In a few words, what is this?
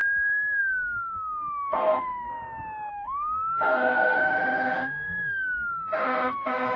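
fire engine siren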